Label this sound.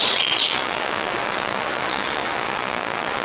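songbird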